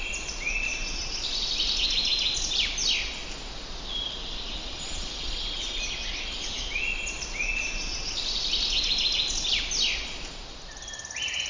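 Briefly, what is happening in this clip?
Several songbirds singing in short, repeated chirping phrases over a low rumble.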